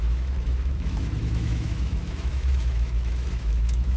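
Mercedes G63 AMG Brabus V8 running steadily while driving, heard from inside the cabin as a low drone, with the hiss of tyres and rain on the wet road over it.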